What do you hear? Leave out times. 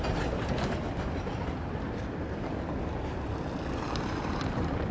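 Outdoor street noise.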